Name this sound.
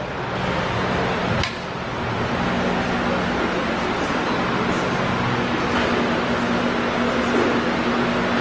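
steamer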